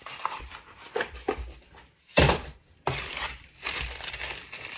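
Jewelry packaging crinkling as it is handled and opened, in a string of short rustles, the loudest and sharpest about two and a half seconds in.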